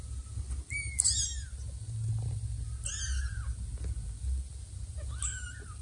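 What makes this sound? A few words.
kitten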